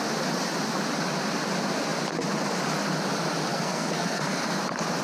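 Mountain creek rushing over rocks in a steady wash of water noise, with two sharp knocks about two and a half seconds apart.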